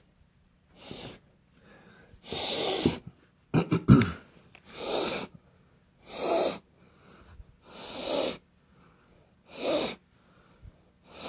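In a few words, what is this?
breathing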